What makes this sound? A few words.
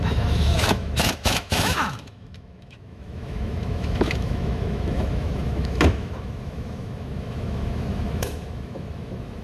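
power tool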